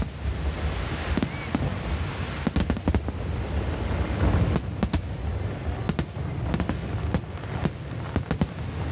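Aerial fireworks display: a continuous low rumble of bursting shells with many sharp cracks and pops overlapping throughout, coming in quick clusters at times.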